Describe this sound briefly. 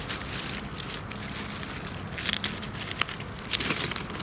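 Irregular bursts of rustling and crackling from leaf litter and handling as a honey fungus is cut from the forest floor with a knife.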